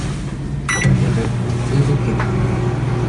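Commercial microwave oven: one short keypad beep about half a second in as it is started, then the oven running with a steady low hum.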